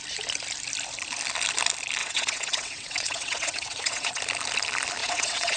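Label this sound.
pouring water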